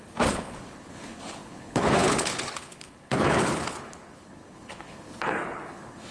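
Four sharp bangs against the crumpled sheet-metal door of a pickup truck, spaced a second or two apart, each with a short metallic ring: an attempt to force the jammed door open that does not succeed.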